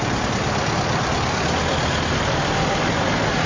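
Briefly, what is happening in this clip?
Steady street traffic noise: the even rush of cars on the road, with indistinct voices in the background.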